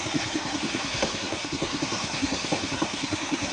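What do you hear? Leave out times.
Engine of a trailer-mounted circular-saw sawmill running steadily while the blade rips lengthwise through a coconut palm log.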